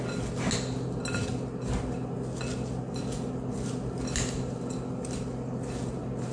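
A utensil stirring chopped broccoli salad in a bowl: soft irregular scrapes and light clinks against the bowl, over a steady low hum.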